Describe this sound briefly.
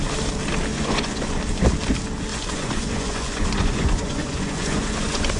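Bicycle riding a narrow dirt track through tall wheat, the stalks swishing and crackling against the bike and rider over a steady rush of tyre and ride noise.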